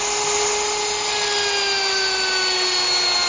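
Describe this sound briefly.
Plunge router with a 3/8-inch rabbeting bit starting up and cutting a rabbet in the back edge of an oak case.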